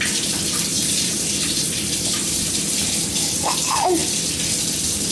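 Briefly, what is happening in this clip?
Steady background hiss.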